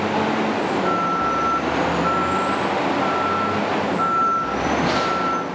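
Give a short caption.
Tamrock Toro 0010 underground mine loader's 13-litre six-cylinder diesel running steadily.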